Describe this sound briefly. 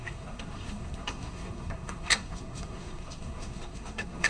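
Scattered clicks and light knocks of hands handling plastic and metal parts inside an HP Z800 workstation case, over a steady low hum from an air conditioner.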